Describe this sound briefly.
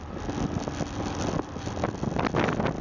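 Aprilia Pegaso 650 Strada's single-cylinder engine running while riding through bends, its loudness swelling and easing several times, with wind buffeting the microphone.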